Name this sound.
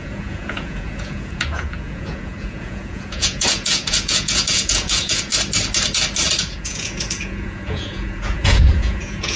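hand tool work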